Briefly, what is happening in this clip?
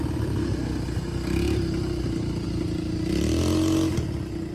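ATV (quad bike) engines running, the pitch rising and falling with the throttle.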